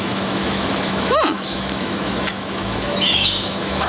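A person biting into a deep-fried battered snack on a stick and chewing it close to the microphone, with a closed-mouth 'hmm' that rises and falls about one and a half seconds in.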